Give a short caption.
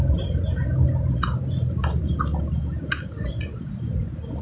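A person chewing grilled fish, with scattered small wet clicks and smacks of the mouth.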